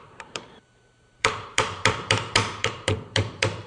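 A brass punch tapped to drive the trigger pin into an AR-15 lower receiver. Two light clicks come first, then from about a second and a half in a quick run of about nine sharp metallic taps, roughly three to four a second.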